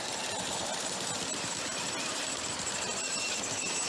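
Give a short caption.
A G-scale live-steam model locomotive, an Accucraft C-19, running past with a freight train.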